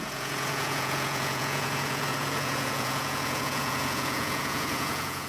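Deutz-Fahr AgroXtra tractor engine running steadily, with a dense hiss of machine noise over its hum. There is a short click just after the start, and the sound fades out near the end.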